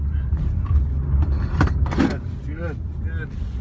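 Steady low rumble of an Acura's engine and tyres, heard from inside the cabin while it is driven at low speed, with short bits of voice over it.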